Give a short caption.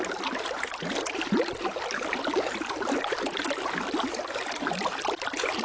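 Gentle lake waves lapping: a steady wash of water with many small splashes and trickles.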